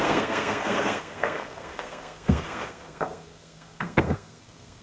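Rustling of a bag being handled for about a second, then a few soft knocks and thumps.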